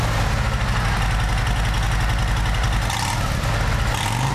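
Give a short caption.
Harley-Davidson Road Glide Special's Milwaukee-Eight 114 V-twin idling through new S&S slip-on mufflers, blipped several times so the pitch rises and falls.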